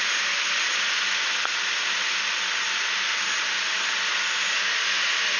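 Steady rushing of wind and water on the deck of a moving river ferry, with a low steady hum underneath and a single small click about one and a half seconds in.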